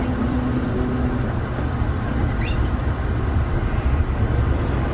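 Subway train heard from inside the car, a steady low rumble as it pulls away from the platform. There is a steady hum for the first second or so and a brief rising squeal about halfway through.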